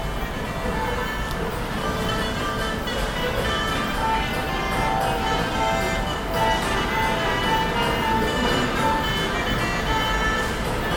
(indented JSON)
{
  "title": "Hof van Busleyden, Mechelen, België - Hof van Busleyden",
  "date": "2019-02-02 15:38:00",
  "description": "[Zoom H4n Pro] Entry hall of the permanent collection in Hof van Busleyden museum.",
  "latitude": "51.03",
  "longitude": "4.48",
  "altitude": "6",
  "timezone": "Europe/Brussels"
}